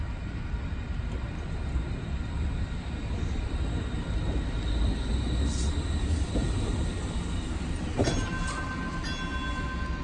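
Bombardier Flexity Freedom light rail vehicle running along the track toward the listener with a steady low rumble that grows louder as it nears. About eight seconds in there is a sharp clack, then a steady ringing tone and a short bell-like chime repeating about once a second.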